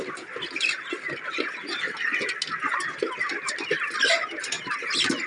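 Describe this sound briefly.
A large flock of broiler chickens calling continuously, many overlapping peeps and clucks forming a steady chatter.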